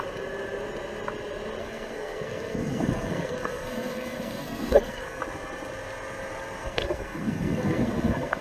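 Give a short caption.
Scuba diver breathing through a regulator underwater.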